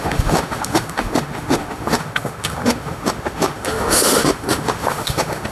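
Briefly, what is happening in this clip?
A person chewing a mouthful of cabbage and pork-and-egg omelette close to a lapel microphone: a run of small wet mouth clicks throughout.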